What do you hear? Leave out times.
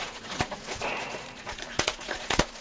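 Foil trading-card pack wrappers of 2014 Panini Elite Football crinkling and tearing as the packs are ripped open and the cards handled: a continuous run of crinkling with sharp snaps scattered through it.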